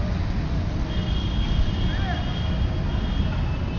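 Outdoor city ambience: a steady low rumble of traffic, with distant voices. A thin, steady high tone joins about a second in.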